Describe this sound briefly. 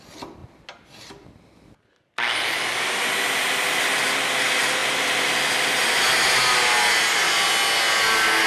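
Light scratching and taps as cut lines are marked on a steel flat bar against a speed square.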